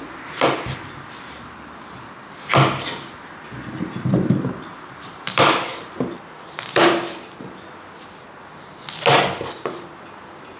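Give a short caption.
Chef's knife cutting peeled potatoes into chunks on a plastic cutting board.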